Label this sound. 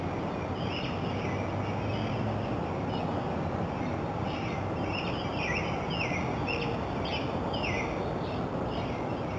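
birds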